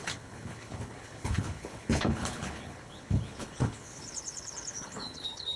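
A few dull knocks and thumps as a person gets up from a chair and moves about, followed near the end by a small bird's quick high trill of repeated notes, then a second, lower trill.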